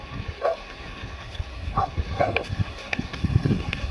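Dog giving a few short, high yelps, about three in all, spaced out over the few seconds.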